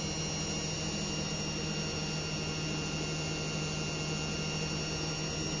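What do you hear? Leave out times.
LG WD-10480NP front-loading washing machine on its spin cycle: the drum spinning at a steady speed, giving a steady hum with a thin whine above it.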